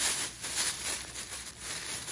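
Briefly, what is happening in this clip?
Mylar space blanket crinkling and crackling as a puppy walks and pounces on it.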